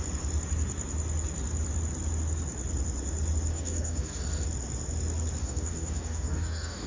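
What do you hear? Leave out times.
Crickets trilling steadily in one high, unbroken tone over a low rumble.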